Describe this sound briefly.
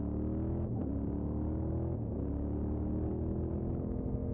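2020 Yamaha Ténéré 700's parallel-twin engine running through a Scorpion exhaust with the baffle removed, heard from the rider's seat.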